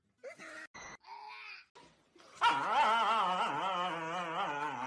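Husky giving a long, wavering whine-howl that starts about halfway in and runs for about two and a half seconds, its pitch rising and falling throughout; a few short sounds come before it.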